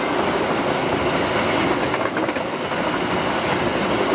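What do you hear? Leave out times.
CC 201 diesel-electric locomotive hauling a container freight train passing close by. The locomotive's sound builds.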